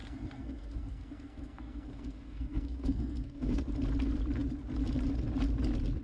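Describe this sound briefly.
Mountain bike rolling down a dirt singletrack: tyre rumble and wind on the microphone with a steady buzz.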